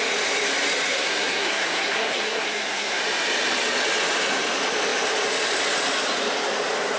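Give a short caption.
PKP Intercity passenger coaches rolling past on the rails, wheels clicking over rail joints and squealing at times. The rushing sound swells and eases.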